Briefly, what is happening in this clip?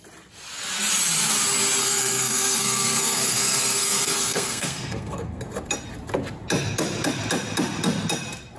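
A power tool spins up and runs steadily on the rusty floor steel of a 1970 MG Midget body.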